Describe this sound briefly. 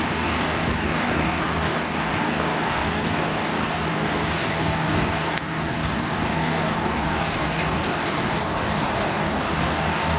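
Mt. Washington Cog Railway diesel-hydraulic locomotive M2 running steadily, its engine giving an even low hum under a wide noisy wash.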